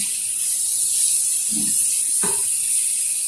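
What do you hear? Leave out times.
Shrimp sizzling in garlic butter in a frying pan over low heat, a steady hiss, with a few brief scrapes and knocks from a wooden spatula stirring them.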